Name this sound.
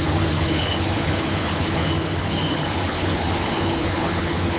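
freight train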